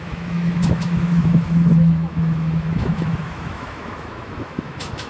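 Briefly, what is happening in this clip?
Road traffic.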